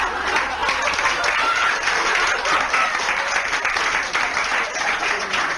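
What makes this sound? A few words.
audience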